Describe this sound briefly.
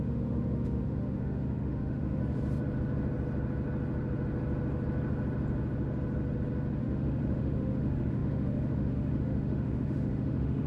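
Inside a Mercedes-Benz O530 Citaro Facelift city bus under way: the engine and drivetrain running steadily with road rumble and a constant hum.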